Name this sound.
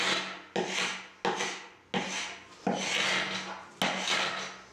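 paint scraper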